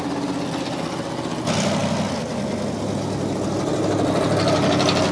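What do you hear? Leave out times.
Monster truck engines idling steadily.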